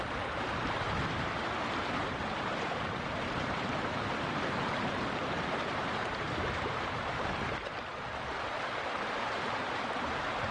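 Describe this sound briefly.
Shallow, fast river running over stones, close up: a loud, steady rush of water, with hands being rinsed in the current.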